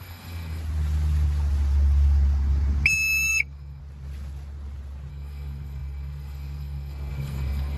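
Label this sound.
motorboat engine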